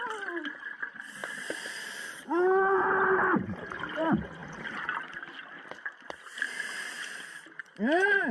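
Scuba diver breathing through an open-circuit regulator underwater: a hissing inhalation about a second in and again about six seconds in, each followed by a pitched, moaning exhalation that rises and falls, with bubbling.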